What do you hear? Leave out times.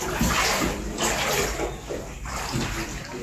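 Floodwater sloshing and splashing in irregular bursts.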